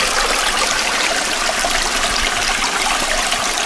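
Steady sound of running, trickling water.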